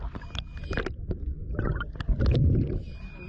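Sea water sloshing and gurgling around a camera held at the waterline, with irregular knocks and clicks. A louder burst of gurgling comes about two and a half seconds in.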